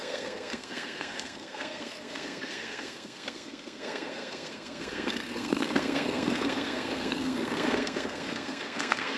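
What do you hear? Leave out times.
Mountain bike rolling along a dirt singletrack trail.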